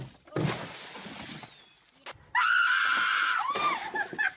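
A large bin of water dumped from a balcony crashes down and splashes over a person for about a second and a half. Then a woman lets out one long high scream, breaking into shrieks of laughter as water is poured over her head.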